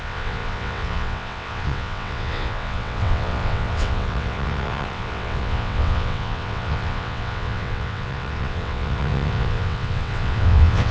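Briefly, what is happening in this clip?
Clothes being handled: fabric rustling as track pants are pulled from a pile and held up, with a few low thumps, over a steady background rumble.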